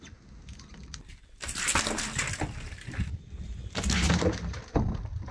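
Full aluminium drink cans crumpling and bursting under a slowly rolling car tyre, with the drink spraying and splashing out. The crunching comes in two loud spells, about two seconds in and again about four seconds in.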